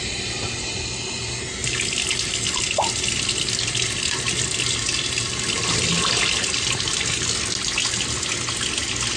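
Kitchen faucet running in a steady stream into a stainless steel sink full of dishes. The water sound turns brighter and a little louder about one and a half seconds in.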